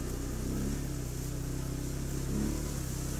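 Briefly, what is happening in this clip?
ATV engine running at low speed, rising and falling repeatedly with the throttle as the quad drives through a shallow, stony river, with a hiss of water splashing under the wheels.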